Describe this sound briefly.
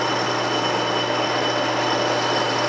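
Metal lathe running under power, spinning a shaft in its four-jaw chuck while a pointed tool undercuts the worn section: a steady machine hum with several steady high tones.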